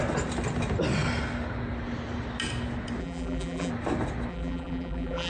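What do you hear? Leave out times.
Light metal clinks and scrapes as a motorcycle's final drive housing is worked against the swingarm and rear shock mount to line it up with the prop shaft splines.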